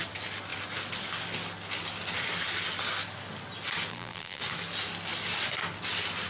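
Thin plastic bag rustling and soft handling noises as minced chicken is pressed by hand into a bag-lined jar lid to shape a patty, with two sharp crackles about three and a half and five and a half seconds in.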